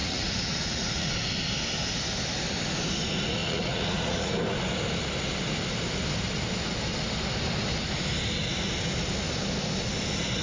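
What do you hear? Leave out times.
Sandblasting nozzle firing fine crushed-glass abrasive at the steel hull of a narrowboat: a loud, steady hiss of compressed air and grit as it strips paint and mill scale.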